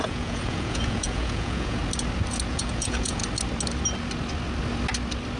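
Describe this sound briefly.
Irregular metallic clinks and clicks of a socket and ratchet wrench against the serpentine belt tensioner and idler pulley bolts, over a steady low background rumble.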